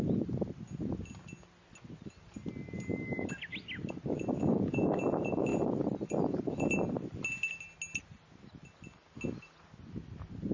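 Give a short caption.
Wind gusting over the microphone in irregular surges, with small high tinkling ticks and a few short whistled calls.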